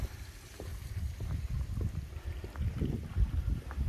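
Wind buffeting the microphone as an uneven low rumble, with a few faint knocks.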